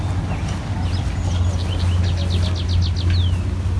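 A bird singing: a few scattered chirps, then a quick run of about ten short notes in about a second, ending in one falling note. Under it runs a steady low hum.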